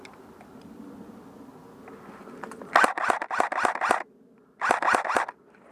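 Airsoft gun firing two quick strings of shots, about six and then about four, roughly five shots a second, with a short pause between them.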